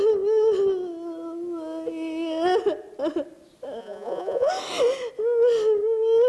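A woman wailing in grief: two long, drawn-out cries, with a sharp catching breath between them.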